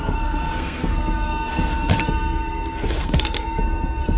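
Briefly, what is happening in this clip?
Horror film score.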